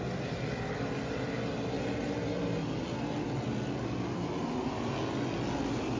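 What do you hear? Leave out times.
A field of V8 modified race cars running laps on an oval track: several engines at once, their pitch rising and falling continually as the cars go round.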